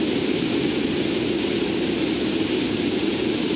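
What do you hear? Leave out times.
Steady, loud drone of a Lockheed C-130T Hercules' four Allison T56 turboprop engines and propellers, heard inside the cargo hold. It has a strong low hum and a hissing upper layer.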